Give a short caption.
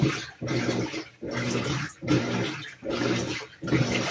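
Whirlpool WTW4816 top-load washer agitating its load in the rinse water.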